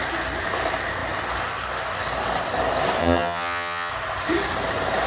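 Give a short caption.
Several battery-powered toy trains running on plastic track: a steady whirring of small motors and wheels on the track.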